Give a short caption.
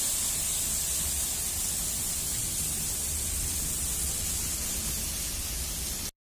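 Steady loud rushing noise of rain and waterfalls streaming down a rock cutting, over a low rumble from the moving train.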